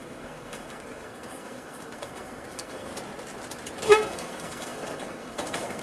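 A single short horn toot about three and a half seconds in, over the steady running and road noise inside the cab of the Scania K360 coach.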